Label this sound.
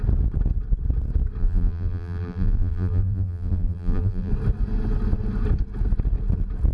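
pickup truck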